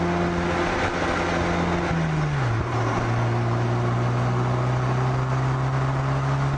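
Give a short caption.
Car engine driving at moderate speed along a winding road, heard from the car itself over steady road and wind noise.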